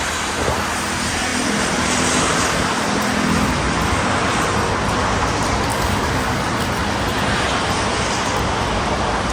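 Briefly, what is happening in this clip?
Open-air city ambience: a steady rumble of road traffic with wind on the microphone.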